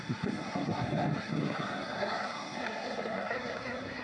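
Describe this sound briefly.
Prowler sled's metal skids scraping across concrete as it is pushed: a steady grinding scrape with a faint metallic ring that cuts off when the sled stops.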